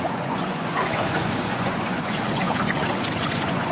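Choppy water splashing and lapping against a fishing boat's hull: many small splashes over a steady wash of noise.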